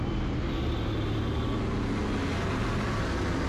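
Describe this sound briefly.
Benelli TRK 502X parallel-twin motorcycle engine running at low speed in city traffic, with steady road and wind noise.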